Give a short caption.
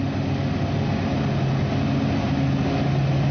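A CC 206 diesel-electric locomotive passes close, hauling a freight train.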